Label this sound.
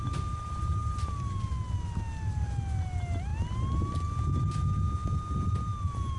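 siren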